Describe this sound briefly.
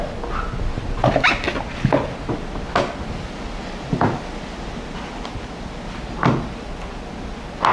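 Knife cutting bammy into wedges on a plastic cutting board.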